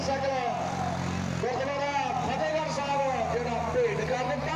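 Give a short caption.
Preet 6049 tractor's diesel engine running hard and steadily under heavy load as it drags a disc harrow through soil.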